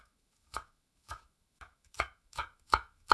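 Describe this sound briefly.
Broad kitchen knife chopping scallions and chili peppers on a wooden cutting board.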